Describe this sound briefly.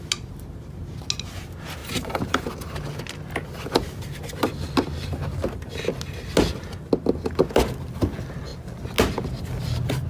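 Plastic clicks and snaps as a flat screwdriver pries at the retaining tabs of a BMW X5 E70 front bumper grille, with small rattles between.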